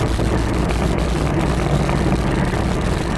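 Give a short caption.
Steady low hum of a car's engine and tyre noise heard from inside the moving car's cabin.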